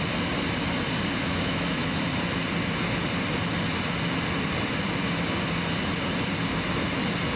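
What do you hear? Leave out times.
Airbus A320-family airliner's jet engines running steadily at idle during de-icing: an unbroken rumble and whine.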